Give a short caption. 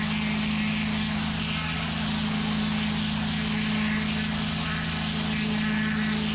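Pressure-washer lance with a spinning turbo nozzle blasting block paving: a dense hissing spray over the steady hum of the machine.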